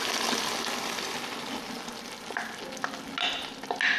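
Browned ground chicken sizzling in an Instant Pot slow cooker on the sear setting while a cream mixture is poured in from a glass measuring cup. The sizzle fades gradually, and a few sharp clicks come in the second half.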